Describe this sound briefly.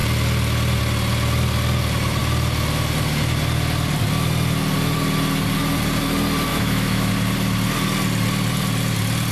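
BMW K1200S inline-four engine idling steadily.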